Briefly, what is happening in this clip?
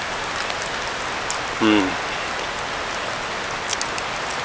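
Light drizzle falling, a steady soft hiss with scattered faint ticks of drops.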